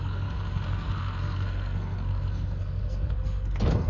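Ford F-350 Super Duty pickup engine idling steadily, with a short loud thump about four seconds in.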